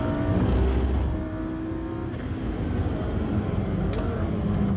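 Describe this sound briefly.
McLaren P1's twin-turbocharged V8 heard from inside the cabin at speed on track, revving up and falling back again and again as the car accelerates and brakes, the engine note climbing in pitch several times.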